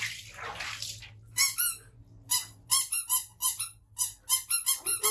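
Water splashing briefly, then rubber squeaky toy lizards squeezed over and over: short, sharp, high squeaks about two or three a second, coming faster near the end and closing on a longer, lower squeak.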